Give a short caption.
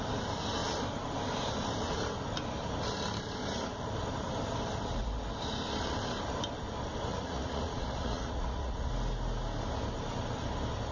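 Wood lathe running steadily while a hand-held chisel cuts into the spinning wooden sofa leg, the scraping of the cut coming and going over the machine's steady drone.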